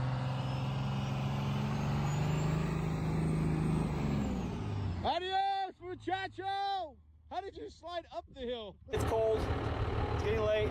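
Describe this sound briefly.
Truck engine revving under load while towing a stuck pickup through snow on a recovery rope.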